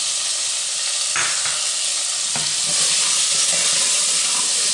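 Chopped onions sizzling as they fry in hot ghee in a pressure cooker, stirred with a steel ladle that knocks against the pot a couple of times. The sizzle grows louder about three seconds in.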